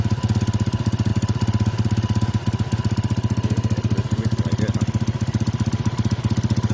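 Hensim 150cc ATV's single-cylinder engine idling steadily, with a fast, even beat.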